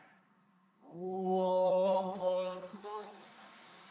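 A man's voice chanting one long, drawn-out phrase, starting about a second in and fading out after about two and a half seconds. This is the imam's takbir, "Allahu akbar", the call that moves the congregation from one prayer position to the next.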